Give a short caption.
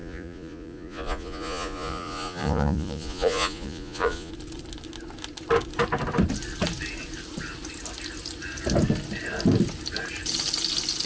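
Kitchen work at the sink: a series of sharp knocks and clinks of kitchenware being handled.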